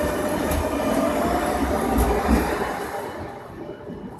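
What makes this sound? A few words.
tram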